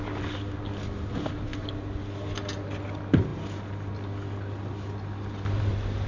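Hands rummaging through the plants and soil of a steel street planter: faint rustling over a steady low hum, with one sharp knock about three and a half seconds in.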